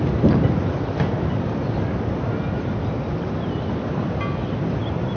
Quiet ambiance in a small harbor.
Faraway ocean beside stone walls, bubbles, birds, rare voices, little boat mats under the wind. Very few activity.
Port Tudy, Groix, Brittany, France, 2021
recorded with Schoeps MS
Recorded on Sounddevice 633